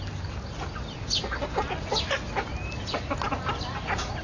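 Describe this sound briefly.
Chickens and roosters clucking while they feed, over many sharp clicks of beaks pecking at grain on hard dirt.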